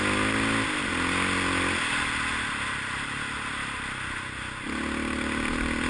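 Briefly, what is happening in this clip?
Honda XR650 single-cylinder four-stroke dual-sport motorcycle under way on a gravel road. The engine note climbs in pitch as it pulls through the gears and breaks off at each shift, eases off for a stretch.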